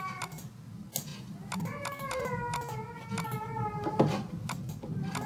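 Computer mouse clicking now and then, several sharp single clicks, while wires are placed in a circuit schematic. Over them is a drawn-out pitched sound with a slightly wavering, falling tone: it ends about half a second in, sounds again for about two seconds in the middle, and starts again near the end.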